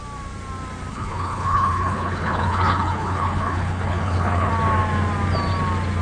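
Patrol car siren wailing, its pitch sliding slowly downward, louder and higher from about one and a half seconds in, over a steady low hum.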